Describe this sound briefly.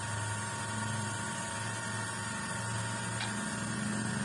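Electric motor of a cordless 21-volt grass trimmer running unloaded at a steady whine, drawing about 9 watts.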